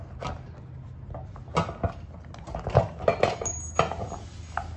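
Scattered light metallic clicks and clinks of a washer and bolt being worked off a push reel mower's wheel axle by hand, busiest in the middle.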